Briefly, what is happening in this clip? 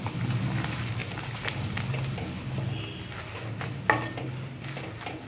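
Hot oil sizzling and crackling in a steel pan as fenugreek powder is stirred in with a wooden spatula.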